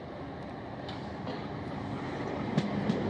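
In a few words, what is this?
train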